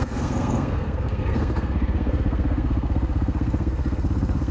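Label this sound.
dirt bike engine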